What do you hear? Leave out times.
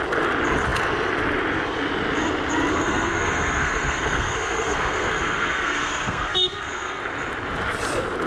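Wind buffeting the microphone and tyre-on-road noise from a Dualtron electric scooter ridden fast, with a thin high whine coming and going.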